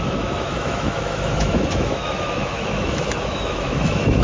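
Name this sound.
bale wrapper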